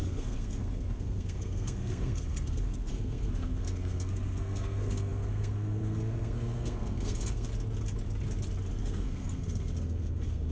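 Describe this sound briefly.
2007 Subaru Impreza's flat-four engine running hard at race pace, its pitch rising and falling with throttle and gear changes, with scattered clicks over it.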